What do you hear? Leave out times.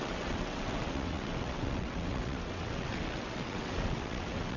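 Surf and wind: a steady rushing wash of waves, with wind buffeting the microphone in an uneven low rumble.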